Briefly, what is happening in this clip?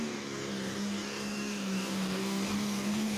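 International 'Hyper Harvester' pulling tractor's turbocharged diesel engine running at full throttle while hauling the sled, with a high whine climbing in pitch.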